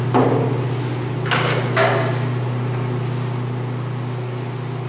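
Three knocks as a metal resin can and tools are set down on a wooden plank workbench, about half a second, a second and a half and two seconds in, over a steady low hum.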